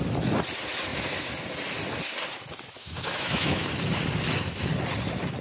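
Snowboard edge carving and scraping across firm groomed snow: a steady hiss that drops away briefly about halfway through as the board changes edges between turns, then builds again.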